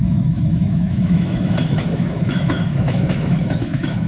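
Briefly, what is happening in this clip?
Freight train hauled by an electric locomotive passing close by at speed.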